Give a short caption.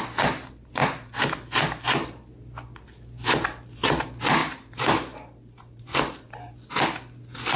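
Chef's knife slicing daikon radish into thin strips, each cut knocking on a plastic cutting board.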